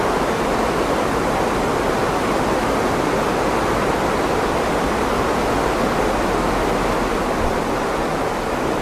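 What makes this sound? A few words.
rushing noise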